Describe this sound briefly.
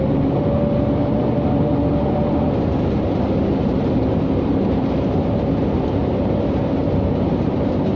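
Scania G460 truck's 13-litre straight-six diesel running under way, heard from inside the cab with road noise.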